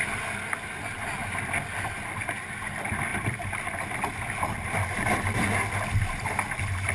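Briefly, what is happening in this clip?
Water rushing and slapping against the hull of a 29er sailing skiff under way, with wind noise and irregular knocks and slaps throughout.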